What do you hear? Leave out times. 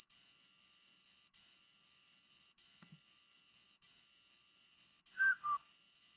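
Audio feedback howl.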